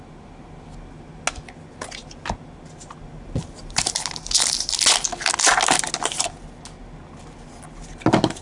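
Trading-card pack wrapper being torn open and crinkled by hand. A few light clicks come first, then a dense run of crinkling and tearing that is loudest around the middle, and one more short crinkle near the end.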